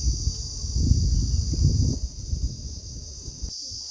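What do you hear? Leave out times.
Steady high-pitched drone of insects.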